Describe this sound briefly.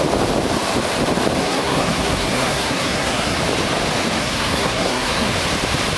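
Ocean surf breaking and washing over the shallows in a steady rush, with wind buffeting the microphone in low rumbles.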